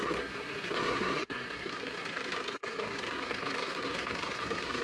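GAZ-3308 truck's diesel engine running steadily and softly. The sound cuts off abruptly at the end.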